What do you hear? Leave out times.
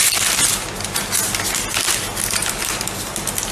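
Scissors snipping through a plastic mailing bag, a quick run of sharp snips and crackles, with the plastic crinkling as the cut bag is pulled open.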